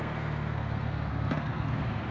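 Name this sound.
motorcycle engine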